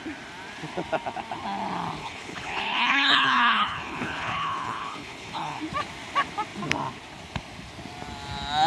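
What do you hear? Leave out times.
A person's voice making drawn-out vocal sounds with no clear words.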